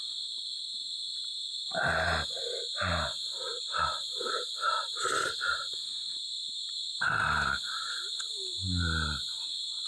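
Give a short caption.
A constant high-pitched chorus of insects, with short, loud, wordless sounds from a man over it.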